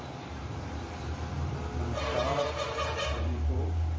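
Steady low rumble of road traffic, with a vehicle horn sounding for about a second a couple of seconds in.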